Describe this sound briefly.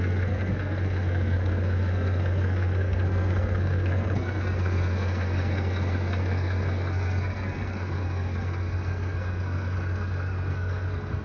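Truck engine idling steadily, with a strong low hum.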